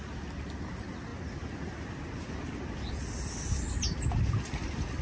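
Low wind rumble on the microphone at the water's edge, swelling about four seconds in, with a few brief high bird chirps and a falling high call in the middle.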